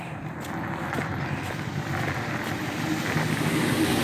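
A car approaching along a rural road, its engine and tyre noise growing steadily louder.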